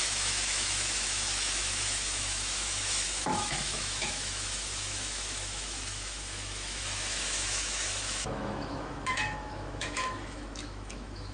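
Warm sugar syrup ladled over hot baked semolina-coated pastries in a glass dish, hissing and sizzling as it soaks in; the hiss cuts off abruptly about eight and a half seconds in. A metal ladle gives one sharp ringing clink about three and a half seconds in and a few lighter clinks near the end.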